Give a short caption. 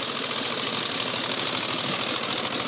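A veteran pre-1915 motorcycle engine, the 600cc Excelsior, running with an even, rapid beat of firing strokes.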